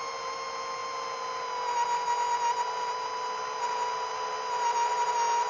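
Quadcopter's four brushless motors (Racerstar 2514 1498KV) spinning 7-inch HQProp 7040 propellers, a steady whine that sinks slightly in pitch; it grows louder and wavers from about one and a half seconds in as the throttle changes.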